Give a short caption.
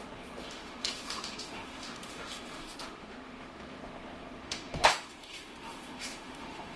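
Doberman puppy and a larger dog playing on a hardwood floor: claws clicking and scrabbling, bumps, and short bursts of dog vocalizing.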